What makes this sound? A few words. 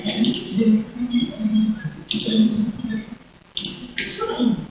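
keyboard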